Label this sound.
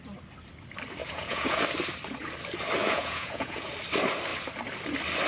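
water splashing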